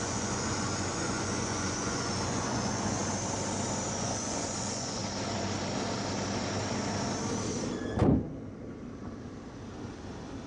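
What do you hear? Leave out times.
1976 Lincoln Mark IV's 460 V8 idling steadily, heard up close in the open engine bay with a bright, high steady hiss over the running.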